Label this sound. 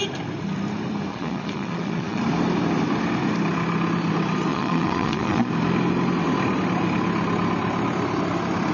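backhoe loader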